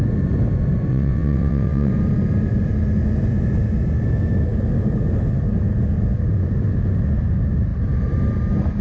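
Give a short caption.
Onboard sound of a Suzuki GSX-S 1000 with an inline-four engine being ridden at speed: a steady rumble of engine and wind on the action-camera microphone. The engine note rises in several stretches as the bike pulls through the revs.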